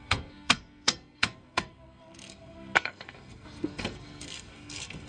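Sharp metallic knocks from hand-tool work on a car's rear disc-brake caliper bracket: six strikes at about three a second, then a few more spaced out.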